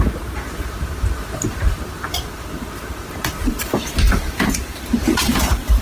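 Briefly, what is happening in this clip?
Bearded dragon snapping up and chewing a superworm.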